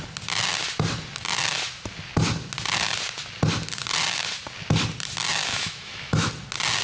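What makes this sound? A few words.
fireworks cake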